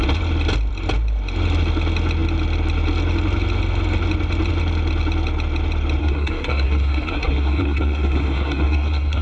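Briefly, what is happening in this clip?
Caged dirt go-kart's engine idling steadily while the kart stands still.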